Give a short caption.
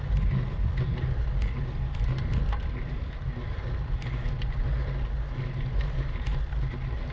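Steady low rumble of riding noise on a bike-mounted camera's microphone while a road bicycle climbs on asphalt, with scattered light ticks.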